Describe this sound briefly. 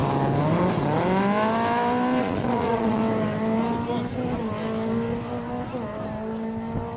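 Rally car engines revving hard through a tight bend, two cars one after the other. Each is heard with its engine pitch climbing and dropping as it brakes, shifts and accelerates away. Between the two passes there are a couple of sharp cracks.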